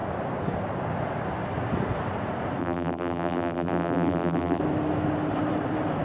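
MBTA commuter train approaching, cab car leading and pushed by an EMD F40PH-3C diesel locomotive: a steady rumble of engine and rail noise, with a steady low tone joining about three and a half seconds in as it draws closer.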